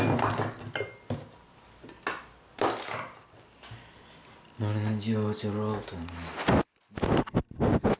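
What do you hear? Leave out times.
Kitchenware being handled: dishes and utensils clatter and clink.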